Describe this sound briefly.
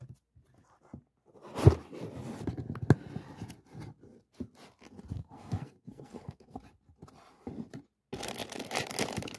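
Cardboard box flaps and plastic stationery packaging being handled: rustling and crinkling in irregular bursts.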